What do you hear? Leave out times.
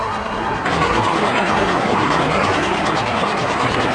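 Steady rushing of a fast, boulder-strewn mountain creek running white over the rocks.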